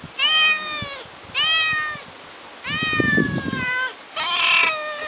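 Ginger kitten meowing four times, each a loud cry that falls in pitch, about a second apart: crying and calling out at being left alone.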